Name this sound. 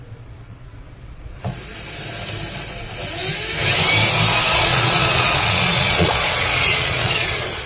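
electric drill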